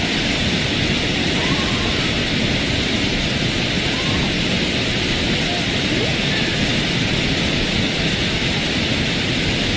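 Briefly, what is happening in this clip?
Waterfall pouring into its plunge pool close by: a steady, unbroken rush of falling water.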